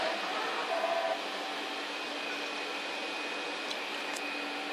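YAG laser cutting machine cutting 6 mm steel plate: a steady hiss of gas and cutting at the nozzle with a faint steady hum underneath, a little louder for the first second or so before settling.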